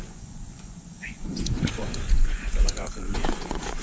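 Low rumbling buffets on a body-worn camera's microphone, starting about a second in and loudest around halfway through, with a faint muffled voice under it.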